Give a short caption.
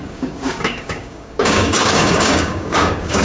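Covered cooking pot clanking and scraping against a metal oven rack as it is set into the oven.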